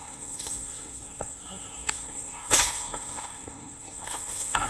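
A steady high-pitched insect drone, with scattered crackles and rustles of dry leaves and twigs being brushed and stepped on; the loudest is a brief crunching rustle a little before the middle.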